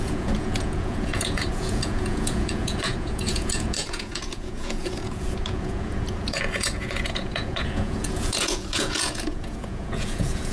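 Spoon and spatula clinking and scraping in a plastic mixing bowl as spoonfuls of flour go into soft biscuit dough: scattered clicks and taps, a small cluster near the end, over a steady low hum.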